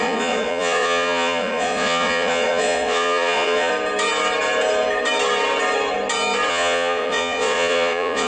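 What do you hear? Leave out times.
Plenum of five swinging church bells tuned to A-flat, B-flat, C, D-flat and E-flat, ringing together in a dense, continuous peal of overlapping strikes: the full peal for the festive noon Angelus.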